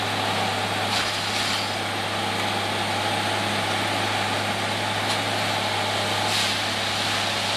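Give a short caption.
Plasser tamping and lining machine at work on the track: its diesel-hydraulic power plant runs with a steady deep hum and drone, under a haze of mechanical noise.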